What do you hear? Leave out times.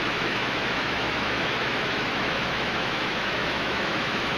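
Aquarium filtration running: a steady, even rush of water that stays level throughout.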